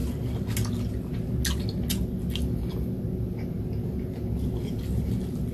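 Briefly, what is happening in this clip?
A person chewing a mouthful of food, soft mouth sounds with a few faint clicks over a low room hum.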